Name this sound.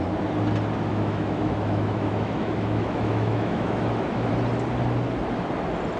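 electric locomotive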